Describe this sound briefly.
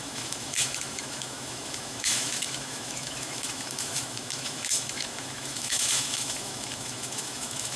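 Twigs and branches snapping and cracking as someone pushes and climbs through thorny tree branches: about nine sharp snaps at irregular intervals.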